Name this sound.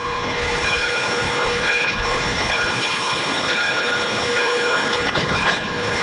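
steam locomotive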